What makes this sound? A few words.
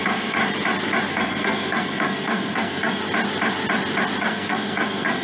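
pipe-bursting hammer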